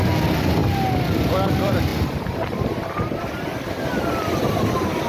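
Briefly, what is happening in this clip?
A vehicle siren wailing.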